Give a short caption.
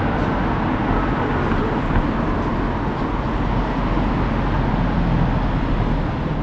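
City street traffic: a steady rumble of passing vehicles.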